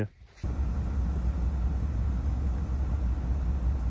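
A voice trails off at the very start, then after a brief hush a steady low rumble with a faint hiss begins and runs on unchanged.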